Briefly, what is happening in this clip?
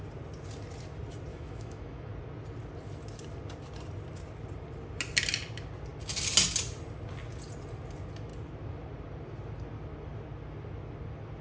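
Metal utensils clinking and tapping against a ceramic dinner plate as food is set on it. The clinks are scattered and irregular.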